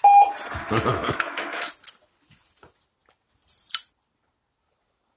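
Remote-controlled treat dispenser gives a short beep, then about a second and a half of mechanical noise as it dispenses treats to the dog. A brief click follows a couple of seconds later.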